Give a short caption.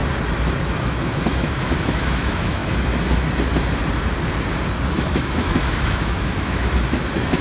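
Freight train of tank cars rolling past at steady speed: a continuous low rumble of steel wheels on rail, with irregular clacking as the wheels cross the rail joints.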